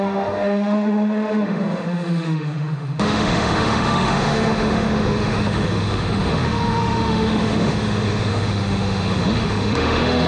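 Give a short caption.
Yamaha MT-09 SP's three-cylinder engine through an Akrapovic full-system titanium exhaust with no baffle, accelerating hard through the gears: the pitch climbs and drops back at each upshift. The sound cuts abruptly between takes a few times, and in the last part the bike is heard from alongside while riding, with wind rushing over the microphone.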